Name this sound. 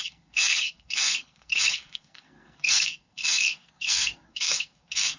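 spray can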